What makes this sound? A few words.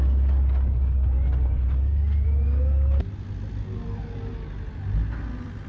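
wheel loader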